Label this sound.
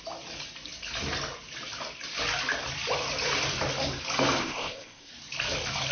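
water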